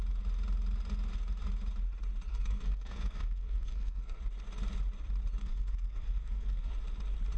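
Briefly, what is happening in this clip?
Racing go-kart engine running hard, heard from the driver's helmet camera under a heavy low rumble of wind on the microphone.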